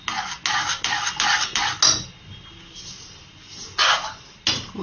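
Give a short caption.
A spoon stirring and scraping in a saucepan as blanched vegetables are mixed into white sauce.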